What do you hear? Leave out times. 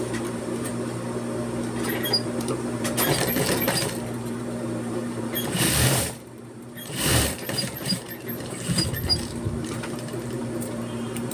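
Industrial sewing machine running steadily as fabric is fed through it, topstitching a bias-bound apron neckline.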